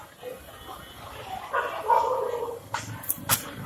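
A dog barking about two seconds in, followed by a few sharp clicks.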